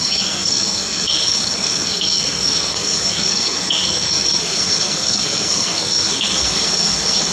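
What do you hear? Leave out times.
Rainforest ambience: a steady high insect drone.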